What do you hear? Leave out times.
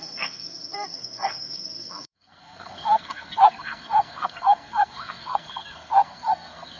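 A flock of flamingos calling with short honks over a steady high tone.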